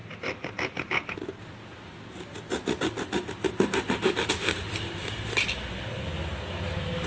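Kitchen knife slicing an eggplant into thin rounds: quick runs of short scraping strokes as the blade passes through the skin and flesh, in three spells with short pauses between.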